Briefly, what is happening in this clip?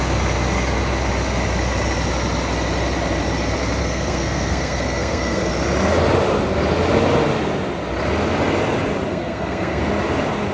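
Scania P420 truck's diesel engine idling steadily.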